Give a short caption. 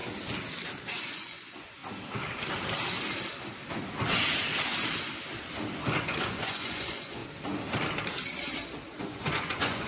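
Automatic wire mesh welding machine for 3–6 mm steel wire running: continuous metallic clanking and rattling, with many sharp irregular clanks as the wires are welded and the welded mesh is moved along the machine.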